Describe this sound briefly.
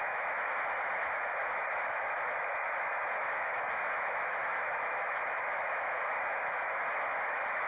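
Steady, even hiss of static from an analog FPV video link's audio channel, which carries the onboard camera's microphone; no motor or propeller sound stands out.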